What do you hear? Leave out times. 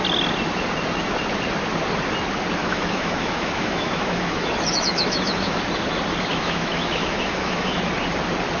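Nature soundscape: a steady, even rush of running water.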